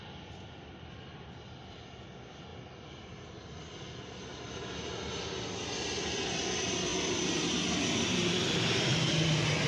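ATR 42-600 turboprop airliner on landing approach, its twin turboprop engines growing steadily louder as it passes low overhead. The sound is loudest near the end.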